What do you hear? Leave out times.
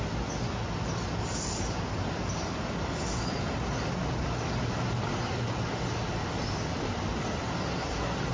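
NJ Transit multilevel passenger coaches rolling past at close range as the train pulls out of the station: a steady rumble of wheels on the rails.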